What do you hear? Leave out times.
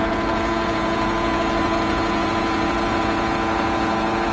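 Electric motor of an NKO UZ50 Triumph plate bevelling machine running with a steady hum.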